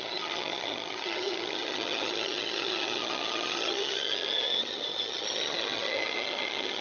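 Radio-controlled scale three-axle dump truck driving, its running sound gliding up and down in pitch over a background of hall noise, with a short knock about four seconds in.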